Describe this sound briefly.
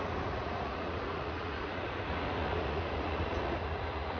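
Airbus A380-841 jet with four Rolls-Royce Trent 970 engines, running at low taxi power as it rolls along the taxiway: a steady jet rumble and hiss.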